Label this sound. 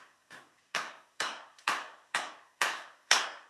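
knocking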